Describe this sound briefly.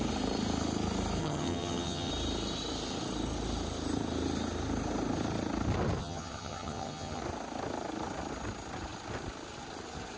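Airbus H135 T3 twin-turbine helicopter running on the ground with its rotor turning.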